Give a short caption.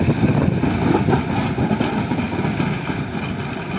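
Vande Bharat Express electric train set passing close by at speed.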